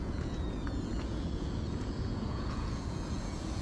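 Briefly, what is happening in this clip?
A crow cawing.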